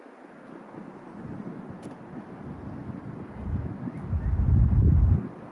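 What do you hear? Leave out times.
Wind buffeting the microphone in low gusts.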